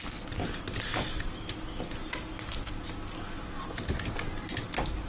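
Computer keyboard keys being typed, a scattered run of irregular light clicks as text is entered.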